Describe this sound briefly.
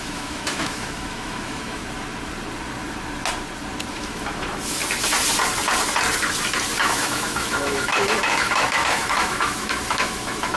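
Cherries jubilee sauce sizzling in a skillet on a gas range just after flambéing, with metal clatter and scraping as the pan is worked.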